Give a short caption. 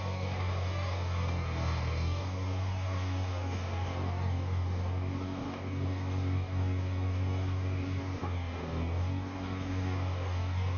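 1953 Ford NAA Jubilee tractor's four-cylinder gasoline engine running steadily at low speed as the tractor drives.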